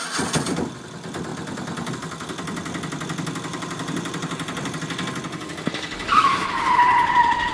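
Engine sound with a fast, even putter running steadily. Near the end a loud high squeal starts, drops a little in pitch and holds for about two seconds.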